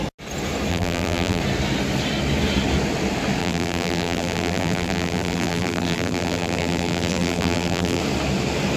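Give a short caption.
Steady low roar and hum of a gas-fired steamer for rice noodle rolls running.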